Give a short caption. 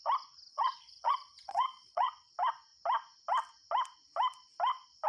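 Recorded white-breasted waterhen (ruak-ruak) calls played through a mini horn loudspeaker as a trapping lure.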